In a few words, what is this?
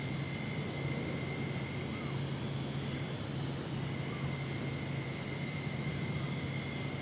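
insects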